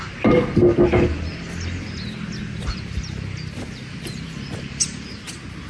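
Three or four sharp knocks in quick succession about half a second to half a second in, then faint, short bird chirps now and then over a quiet outdoor background.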